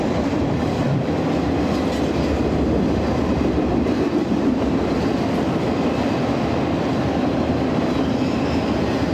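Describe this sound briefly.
BNSF intermodal freight train's cars rolling past close by: a steady rumble and rattle of wheels on rail, with scattered clicks over the rail joints.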